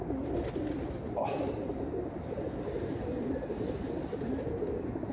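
Domestic pigeons cooing, several birds overlapping in a low, wavering murmur. One short, louder sound stands out about one and a half seconds in.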